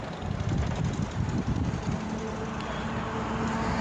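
Wind buffeting a phone microphone over the noise of road traffic, with gusty low rumbles in the first half and a steady low hum coming in about halfway.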